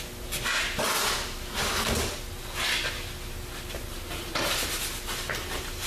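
A few short clunks, scrapes and rattles of hand tools and metal parts being handled while working on a truck's belt tensioner pulley, the loudest about a second in.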